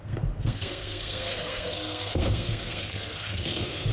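Kitchen tap running briefly in a steady hiss, turned on about half a second in and off at the end, with a couple of dull knocks under the flow.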